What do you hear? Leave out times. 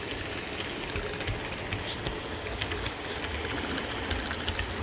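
Model DB class 110 electric locomotive and its coaches running past.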